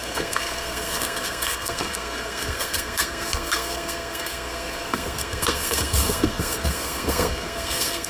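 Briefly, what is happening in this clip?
A sheet of brown paper being folded and creased by hand on a tabletop.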